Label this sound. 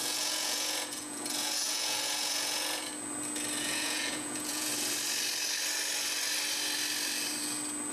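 wood lathe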